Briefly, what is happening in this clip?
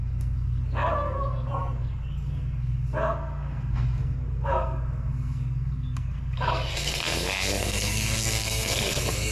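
Gas string trimmer (weed eater) idling.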